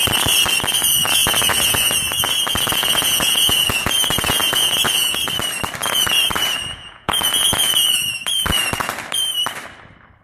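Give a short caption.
750-shot consumer firework cake firing a rapid, unbroken stream of small crackling shots.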